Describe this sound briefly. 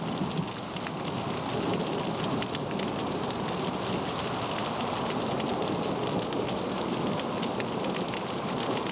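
Thunderstorm: steady rain hissing without a break, with rolling thunder rumbling under it at times.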